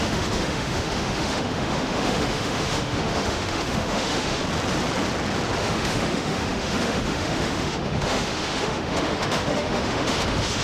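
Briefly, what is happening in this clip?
Steady, loud wind rumbling over the microphone of a camera moving through traffic.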